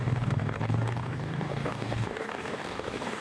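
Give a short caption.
Heavy rain falling on a road, a dense steady hiss.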